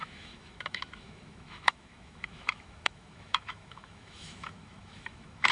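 Sharp, irregular metallic clicks of a bolt-action rifle being handled and loaded, with a quick run of clicks near the end.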